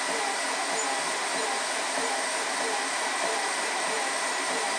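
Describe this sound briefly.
GX CS4-1 water-cooled high-pressure PCP compressor running while it fills an air rifle.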